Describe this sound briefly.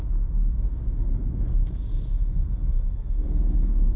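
A car driving along a road: a steady low rumble of engine and tyre noise, shifting slightly in pitch now and then.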